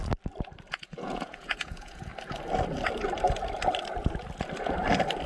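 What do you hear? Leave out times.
Underwater sound picked up by a snorkeler's camera: muffled water gurgling and sloshing, with many small irregular clicks throughout.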